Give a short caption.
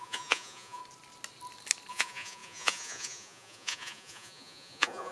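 Dry corn kernels dropped by hand into a bamboo tube trap and onto a log, making a string of sharp, separate clicks as each one lands.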